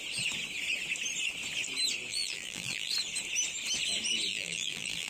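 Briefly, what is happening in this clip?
A crowd of young chicks peeping without pause, a dense chorus of many overlapping short, high cheeps.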